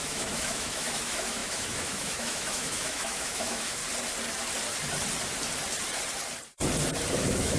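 Steady rain falling, with low rumbles of thunder. The sound cuts out for an instant about six and a half seconds in, then comes back louder with a deeper rumble.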